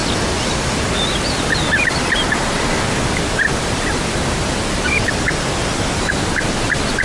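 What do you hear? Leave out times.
European bee-eaters calling.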